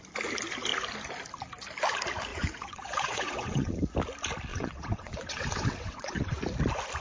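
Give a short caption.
Choppy loch water lapping and splashing right at a hand-held phone's microphone, held just above the surface.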